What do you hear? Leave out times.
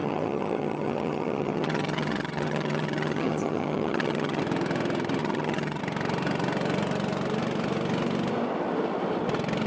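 Go-kart engines running at speed, their pitch rising and falling as the karts go through the corners.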